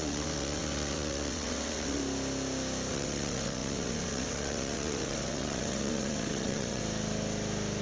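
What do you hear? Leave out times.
Holden 308 V8 with a 286 cam running on an engine dyno.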